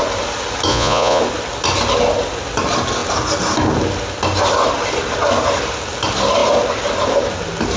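Metal spatula stirring and scraping chicken in green masala around a steel karahi while it fries, the sauce sizzling throughout, with a sharp scrape or clack of the spatula against the pan about once a second.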